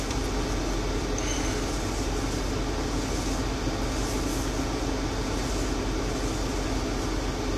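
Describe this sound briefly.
Steady low running hum of a patrol car heard from inside its cabin.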